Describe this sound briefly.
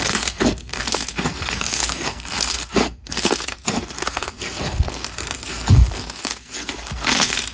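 Snow fizz slime (a glue-based snow fizz base mixed with clear water slime) being squeezed, stretched and folded by hand. It gives dense, irregular crunching and crackly bubble pops.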